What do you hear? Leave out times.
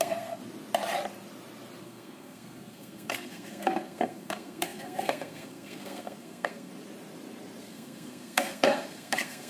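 Stainless steel kitchen tongs clinking and tapping against a ceramic bowl and the metal spoon in it, in irregular bursts of short clicks with brief ringing, as battered tilapia fillets are turned.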